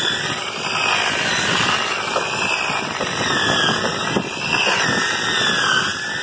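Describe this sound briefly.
Electric angle polisher with a 60-grit sanding disc running steadily against a wooden boat hull: a motor whine with abrasive scrubbing of paper on wood. A few brief gliding squeaks ride over it.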